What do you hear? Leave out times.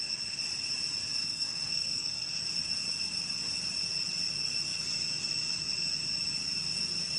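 Steady, high-pitched insect chorus droning without a break.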